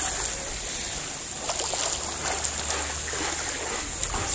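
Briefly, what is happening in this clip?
Wind on the microphone over small waves lapping on the sea.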